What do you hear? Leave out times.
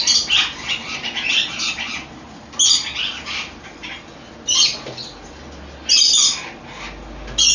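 Young cockatiel calling over and over in short, harsh, high-pitched squawks that come in irregular clusters with brief pauses.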